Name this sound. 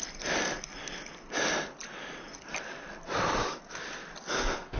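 breathing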